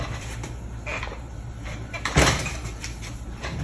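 Kittens scuffling on a tile floor during play, with a sharper thump about two and a half seconds in, over a steady low hum.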